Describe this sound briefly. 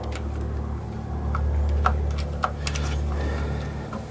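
A steady low machine hum runs throughout, with scattered light clicks and rubbing as electrical cable is handled and fed into a plastic outlet box.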